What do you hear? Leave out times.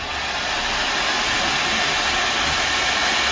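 Electric heat gun blowing steadily as it heats a sticker on a rifle's receiver to loosen the adhesive.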